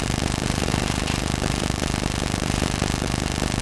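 A steady machine-like hum with a fast, even pulse, running without change.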